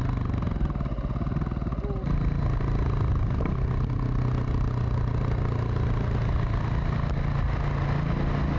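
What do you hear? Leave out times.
KTM 690 SMC R's single-cylinder engine running through a LeoVince SBK aftermarket exhaust while riding, its note rising and falling with the throttle, with several brief surges in revs.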